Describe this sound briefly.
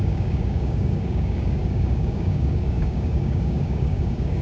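Steady low rumble of a vehicle driving along a road, with engine and tyre noise heard from inside the cabin.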